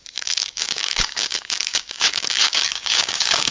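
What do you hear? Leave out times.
A foil trading-card pack from Upper Deck's 2021-22 Marvel Annual set being torn open and crinkled by hand.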